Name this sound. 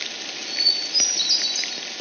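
hermit thrush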